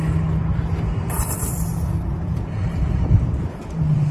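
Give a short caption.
Turkey baster drawing old fluid out of a power steering pump reservoir.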